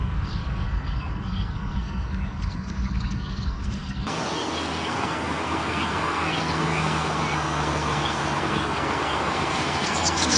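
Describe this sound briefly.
Countryside ambience: many short bird chirps over a steady high insect trill.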